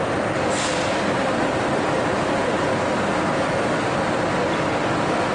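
Steady hum and rumble of a RENFE train standing at the platform, with a short sharp hiss of air about half a second in.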